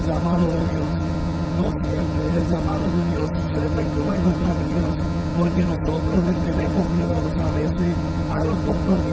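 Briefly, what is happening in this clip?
Steady electrical mains hum with a buzzing stack of evenly spaced overtones, picked up in the church sound system's audio line, with faint wavering sounds beneath it.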